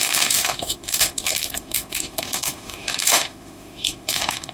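Small plastic toy wrapper crinkling and tearing as fingers pick it open: a run of irregular crackles with a sharper snap about three seconds in.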